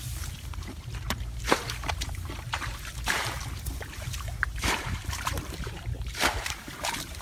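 Hands splashing and sloshing in shallow muddy water several times, over a steady low rumble.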